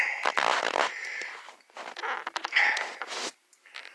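A man's voice: a drawn-out groan trailing off just after the start, then breathy exhales and low muttering mixed with scattered clicks and rattles of a phone being fitted into a stand.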